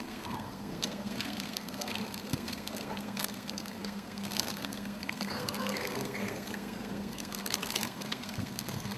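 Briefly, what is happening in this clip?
Room ambience of a large hall: a steady low electrical hum under a faint hiss, with scattered sharp clicks and crackles throughout and faint indistinct murmuring.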